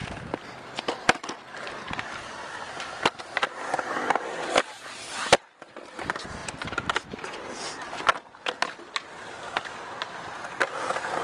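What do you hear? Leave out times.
Skateboard wheels rolling on smooth concrete, with sharp clacks of the board popping and landing throughout. The board also scrapes and knocks on the metal coping.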